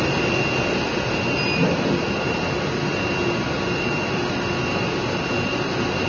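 100-watt CO2 laser cutter running as it cuts 50 mm foam at low power and slow feed: a steady hum and whoosh of its machinery, with a faint high tone over it.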